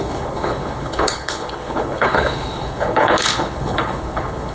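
Small metal parts of a Glock 22 pistol slide clicking and tapping as the firing pin assembly is worked out by hand and set down on a wooden table. There are a few sharp clicks, two close together about one and a half seconds in, and a short scraping rattle a little past the middle.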